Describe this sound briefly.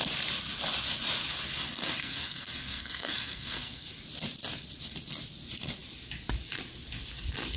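Weeds and grass being pulled up by hand, with faint, irregular tearing and rustling.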